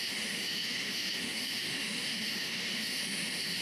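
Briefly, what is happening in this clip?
Night chorus of crickets chirping steadily in dense, rapid pulses.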